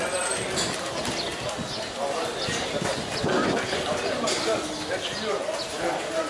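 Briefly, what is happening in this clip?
Busy pedestrian street: many people talking at once, with footsteps clacking on cobblestone paving.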